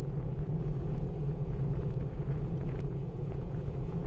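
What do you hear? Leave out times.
Steady wind buffeting on the microphone of a bike-mounted action camera riding at about 23 mph, mixed with the rumble of road-bike tyres on asphalt.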